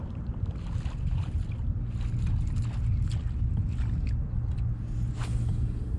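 A fishing boat under way: its outboard motor runs steadily beneath a rush of water and wind, with repeated knocks as the hull slaps on the waves.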